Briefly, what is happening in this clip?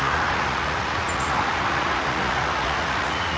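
Steady outdoor background rush with three faint, brief, high-pitched songbird chirps scattered through it.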